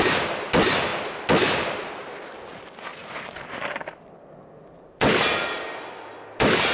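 Palmetto State Armory AR-10 semi-automatic rifle in .308 Winchester firing M80 147-grain ball ammunition: three quick shots, a pause, then two more, each crack trailing off in an echo.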